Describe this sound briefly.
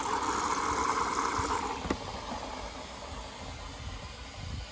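Hoover Link front-loading washing machine running.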